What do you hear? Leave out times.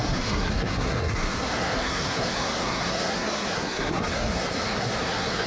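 Rain-swollen waterfall cascading over rocks: a loud, steady rushing of water.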